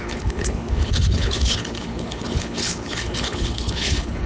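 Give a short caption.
Knife point being twisted back and forth to bore a hole through a Velcro strap on a wooden board.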